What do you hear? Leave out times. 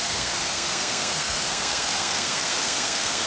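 Waterfall rushing.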